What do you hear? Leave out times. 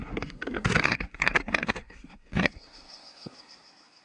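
Mountain bike descending a rocky trail heard through an action camera: wind rumble on the microphone with constant rattling and knocks from the rough ground, ending in a run of loud knocks as the camera is jolted out of place in a rock garden.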